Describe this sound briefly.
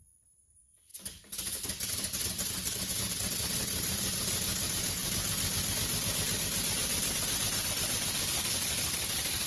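Compressed-air engine in a Volkswagen Beetle running, its exhaust chuffing in rapid, even puffs. A short burst of puffs comes first.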